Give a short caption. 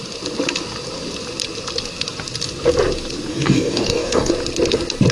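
Underwater sound picked up by an action camera in its waterproof housing.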